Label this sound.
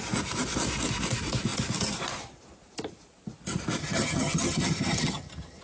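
scraping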